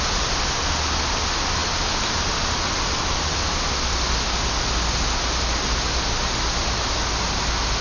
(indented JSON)
{
  "title": "Kyrkvägen, Nyland, Sverige - Graveyard compost",
  "date": "2020-09-05 14:42:00",
  "latitude": "63.08",
  "longitude": "17.75",
  "altitude": "1",
  "timezone": "Europe/Stockholm"
}